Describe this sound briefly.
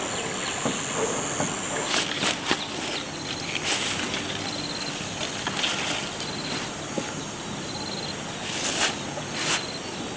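Rural outdoor ambience with insects chirping steadily.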